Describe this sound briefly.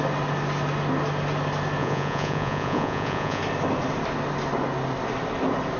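Diesel limited express train running at speed, heard from the driver's cab: a steady engine drone with light clicks from the wheels and track.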